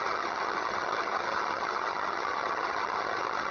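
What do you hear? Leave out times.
Steady static hiss from the Eton Elite Executive portable radio's speaker, tuned to the aircraft band, in the gap between air traffic control transmissions.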